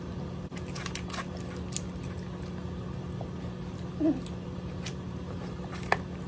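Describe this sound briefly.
Close-up eating sounds: scattered crisp bites and chewing of fried chicken and French fries, with a few sharp clicks of a fork, over a steady low hum.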